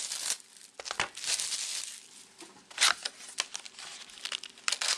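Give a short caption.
Shiny foil Topps Chrome trading-card pack wrappers crinkling and tearing as packs are handled and ripped open, in many short irregular bursts.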